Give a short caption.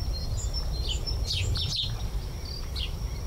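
House sparrows chirping.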